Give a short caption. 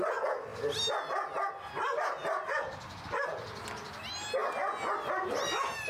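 Several young kittens mewing over and over, short, high cries that rise and fall and often overlap.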